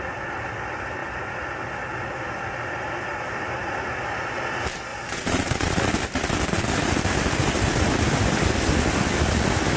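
Proud Peacock ground fountain firework spraying with a steady hiss. About five seconds in it turns louder, with dense crackling, and it stops abruptly at the end.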